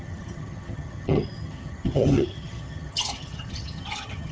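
Milk being poured into a pot of milk and melted butter, making a few short, separate splashing and dripping sounds.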